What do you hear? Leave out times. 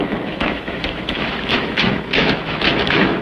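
Irregular footsteps and knocks echoing in a concrete storm-drain tunnel, uneven and busiest early and late.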